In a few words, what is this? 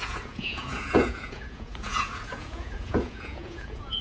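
cutlery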